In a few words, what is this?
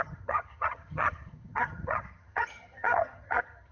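dog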